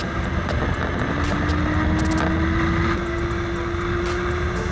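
Motorcycle engine running at road speed under heavy wind rumble on the microphone; the engine note dips about a second in, then climbs slowly as it pulls.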